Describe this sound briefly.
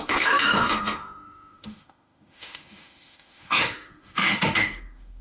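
Loose metal suspension parts of a Honda Ridgeline's front corner clanking and clinking with a short ringing, in four bursts.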